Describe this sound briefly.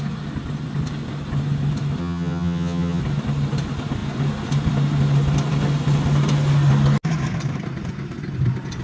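Combine harvester engine running steadily at an even pitch, broken off abruptly a few times.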